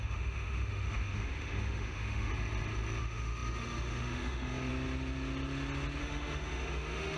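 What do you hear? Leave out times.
Onboard sound of a Spec Racer Ford's four-cylinder engine at full throttle, pulling up through the gears. The engine note climbs slowly and drops sharply at each upshift.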